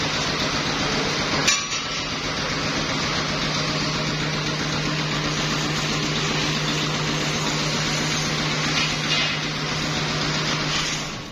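Workshop machine running steadily with a low hum over a hiss of noise, a sharp metallic knock about one and a half seconds in; the machine stops shortly before the end.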